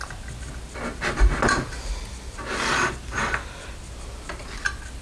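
Small metal hardware being handled: screws, washers and V-wheel bearings clicking against each other and against a metal plate as they are fitted, with a few sharp clicks between one and two seconds in and a softer rub around three seconds.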